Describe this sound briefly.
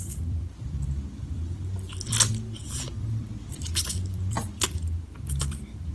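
Close-up chewing and slurping of Korean instant noodles, with wet mouth smacks and scattered sharp clicks of a fork against the plate.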